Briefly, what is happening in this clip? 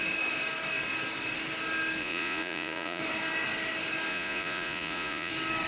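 A screw air compressor running: a steady mechanical whine made of several held tones over an even hiss.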